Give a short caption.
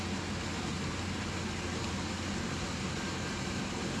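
International Harvester 1486 tractor's diesel engine running steadily, a deep even drone heard from inside the cab.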